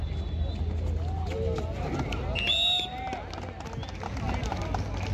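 A referee's whistle blown once, short and loud, about two and a half seconds in, over shouting voices of players and spectators at a kabaddi match.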